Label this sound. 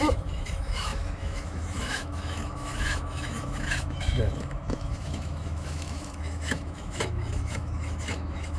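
woodworking tool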